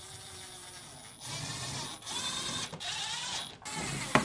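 Milwaukee M12 Fuel cordless driver running in four short bursts, its motor whine rising and falling, driving sheet-metal screws into a refrigerator's metal back cover. A single sharp click follows the last burst.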